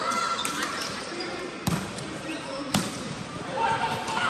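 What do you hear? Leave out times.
Indoor volleyball being played in a large hall: several sharp hits of the ball, with players' short shouts and calls in between, all carrying a hall echo.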